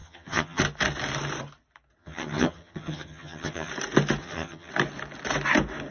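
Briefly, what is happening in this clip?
Cardboard box being opened by hand.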